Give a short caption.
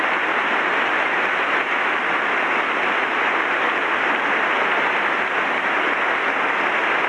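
A large audience applauding: a dense, even clatter of many hands clapping that holds steady at one level.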